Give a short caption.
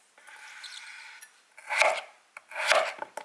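Kitchen knife cutting potato and red onion on a wooden cutting board.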